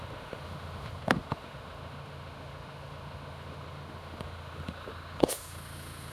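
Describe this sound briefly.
Steady low hum of an idling vehicle engine.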